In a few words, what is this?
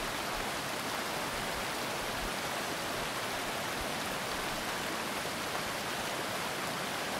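river ambience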